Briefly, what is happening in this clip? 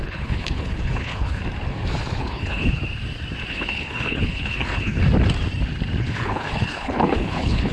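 Mountain bike descending a dirt trail.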